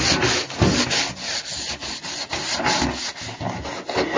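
Soapy scouring sponge scrubbing a window frame in quick, repeated strokes.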